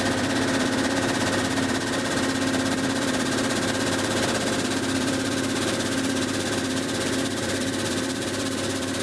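Mobile crushing and screening line (jaw crusher, cone crusher and horizontal screener) running under load, a steady engine hum at a constant pitch.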